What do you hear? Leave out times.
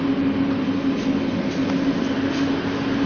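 Bombardier Innovia ART 200 light-rail train heard from inside the car as it runs slowly into a station: a steady electric hum over rolling noise.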